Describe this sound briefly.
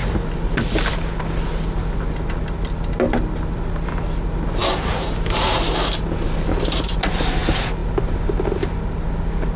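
Steady mechanical hum with a low rumble.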